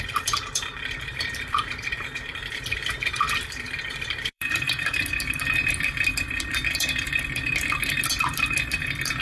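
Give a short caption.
Water swirling in a glass, driven by a magnetic stirrer's spinning egg-shaped stir bar. There is a steady high whir with scattered sharp ticks and splashes, and it grows louder as the vortex deepens.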